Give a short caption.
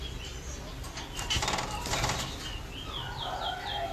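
Zebra finches in a cage chirping steadily in quick, short, high notes.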